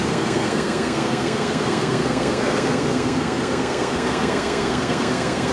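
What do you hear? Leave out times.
Tractor engine running steadily at low revs as the tractor moves slowly along.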